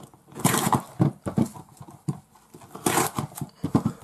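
Small cardboard booster boxes being handled on a tabletop as a blade slices them open: a few hollow knocks and short scrapes, the loudest about a second in and again about three seconds in.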